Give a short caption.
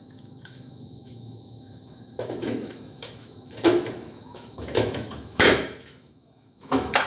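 Hammer strikes landing irregularly.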